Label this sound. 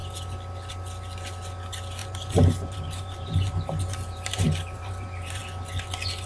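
ribbon handling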